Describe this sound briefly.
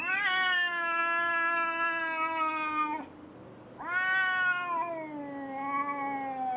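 Cat caterwauling during a face-off with another cat.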